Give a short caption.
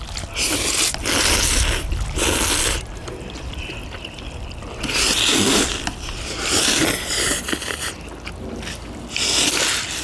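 Chopsticks and spoons clicking lightly against bowls.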